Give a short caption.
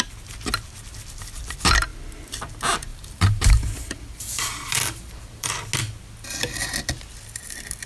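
Small metal tools clicking, tapping and scraping on the rusty metal chassis of a pre-war Märklin model locomotive as it is worked apart.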